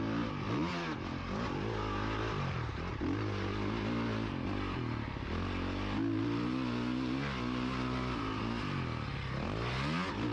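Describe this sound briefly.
Motocross dirt bike engine, heard from on the bike while it is ridden hard on a dirt track, revving up and backing off over and over.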